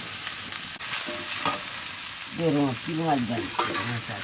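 Green vegetables sizzling as they fry in a black wok, stirred with a metal spatula. A run of about five short calls, each falling in pitch, comes a little past halfway.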